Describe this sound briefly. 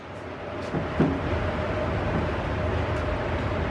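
A few faint clicks.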